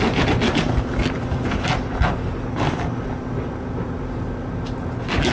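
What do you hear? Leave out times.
Irregular scuffs and scrapes as a freshly bathed, wet small terrier rubs and rolls itself along outdoor carpet.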